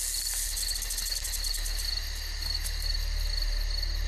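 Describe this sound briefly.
Crickets chirping steadily in a night-time insect chorus.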